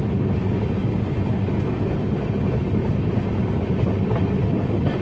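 Indian Railways passenger train running at speed, heard from beside a coach: a steady, loud rumble of wheels on rails, with a few faint clicks.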